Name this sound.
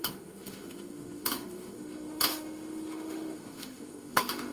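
ladle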